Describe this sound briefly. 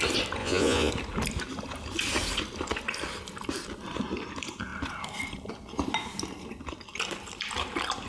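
Close-up eating noises from several people.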